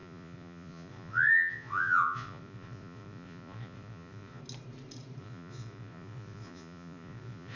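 Double yellow-headed Amazon parrot whistling two loud notes about one and a half seconds in: the first swoops up and falls away, the second is a shorter rise-and-fall.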